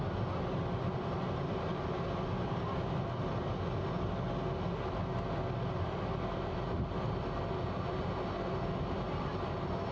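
Cessna Caravan's turboprop engine and propeller running steadily while the plane rolls along the runway, heard from inside the cockpit as a loud, even noise with a faint steady whine.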